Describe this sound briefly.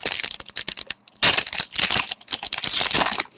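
Foil wrapper of an SPx hockey-card pack being torn open and crumpled by hand: two bouts of crisp crackling.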